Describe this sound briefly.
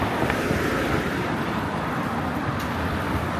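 Road traffic going by on a busy street.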